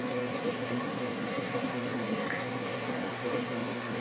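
Steady electric fan hum, with one short sharp click about halfway through as locking pliers are clamped shut on two pieces of steel.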